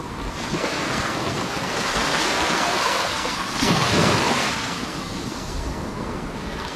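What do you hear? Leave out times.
Atlantic Ocean surf washing up over the sand at the water's edge and draining back.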